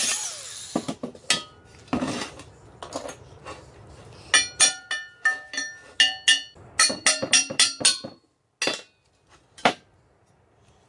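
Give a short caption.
Steel car wheels being handled and set down on a wooden workbench: a series of separate clanks and knocks, some ringing briefly, in clusters with quiet gaps between.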